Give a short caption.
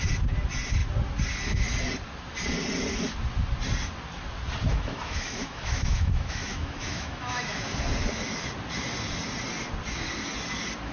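Aerosol spray paint can spraying white paint in many short bursts: a hiss with a faint whistle that starts and stops again and again. Low bumps and rumbles sound underneath.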